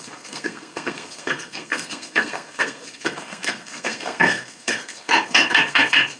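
Steel trowel clinking against mortar and concrete blocks as a block wall is laid, ending in a quick run of sharp taps near the end.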